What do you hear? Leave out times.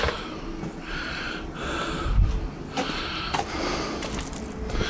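A man breathing hard in quick, even puffs while working on a ladder, over a low rumble of handling noise.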